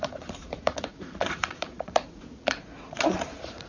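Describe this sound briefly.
Plastic snap-on lid of a bubble tea cup crackling and clicking as hands twist and pry at it, the lid fitted too tight to come off easily.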